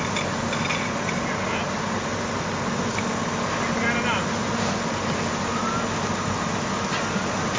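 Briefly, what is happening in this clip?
Fire engine running steadily with a low, even hum, under faint voices, starting after a brief moment of silence.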